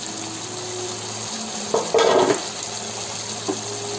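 Aluminium pressure-cooker lid clattering against the pot once, about two seconds in, over a faint steady sizzle of brinjals cooking in the pan.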